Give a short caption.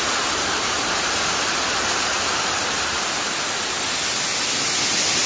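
Waterfall pouring and cascading over rocks.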